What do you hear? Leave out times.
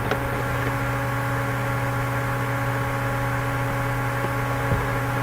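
Steady electrical mains hum, a low buzz made of several steady tones.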